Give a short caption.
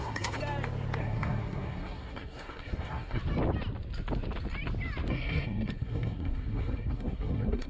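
Running footsteps of racers on a dirt and grass trail.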